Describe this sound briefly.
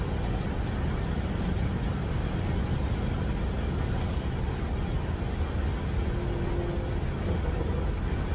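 Tuned Audi S6 heard from inside the cabin while driving: a steady low engine and road rumble.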